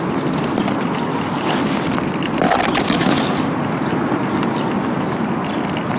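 A dog nosing and biting at a broken white slab and pushing it across wet asphalt: one sharp knock about half a second in, then a short burst of scraping and crunching near the middle.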